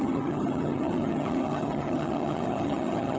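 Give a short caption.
Maxxi BIMO 102 rice combine harvester's engine running steadily under load as the machine works its way out of a mud rut, its drone easing slightly later on as it pulls away.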